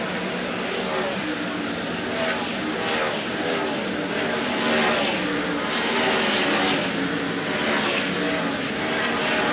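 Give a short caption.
A field of World of Outlaws 410 sprint cars, methanol-burning V8s, running at high revs around a dirt oval, several engines overlapping as cars pass one after another.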